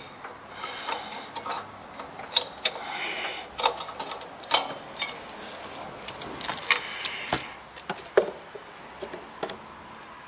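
Scattered metallic clinks and knocks of a ratchet and slotted oxygen-sensor socket being handled among the engine parts and exhaust manifold, with a few sharper knocks in the second half.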